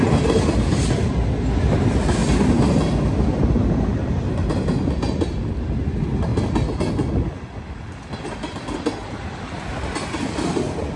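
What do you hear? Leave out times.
BNSF freight train rolling past at speed, its wheels clicking over the rail joints above a steady rumble that grows louder and quieter by turns.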